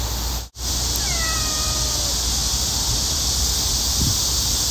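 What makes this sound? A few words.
cat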